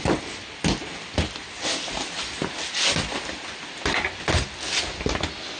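A series of about eight irregular, sharp knocks and clicks, like footsteps and handling noise.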